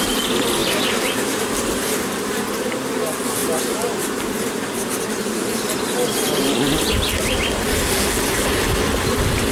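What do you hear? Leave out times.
Carniolan honeybees humming steadily over the exposed frames of an opened hive, a continuous buzz of many bees with a few single bees gliding past close by.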